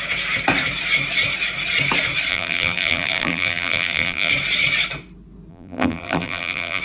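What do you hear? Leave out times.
Wire whisk beating milk into a butter-and-flour roux in a plastic bowl: a fast, steady whisking scrape with occasional knocks of the whisk against the bowl.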